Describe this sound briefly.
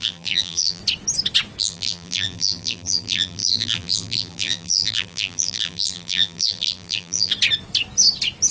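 Long-tailed shrike (cendet) singing: a fast, continuous run of short, sharp chattering notes.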